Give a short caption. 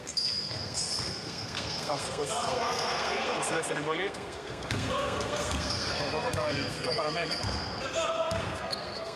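A basketball bouncing again and again on a hardwood court, each bounce echoing in a large gym, with voices talking over it.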